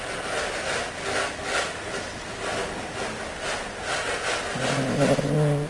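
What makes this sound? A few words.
dog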